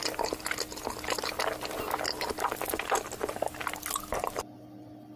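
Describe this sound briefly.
Close-miked chewing of a big mouthful of sushi: a dense run of small clicks and smacks.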